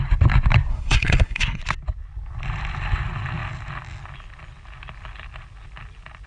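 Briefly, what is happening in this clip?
Handling noise on an action camera's microphone as the camera is jostled about.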